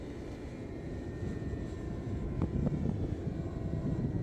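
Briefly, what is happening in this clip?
Radio-controlled model airplanes flying overhead, their motors giving a thin, distant whine that wavers a little in pitch.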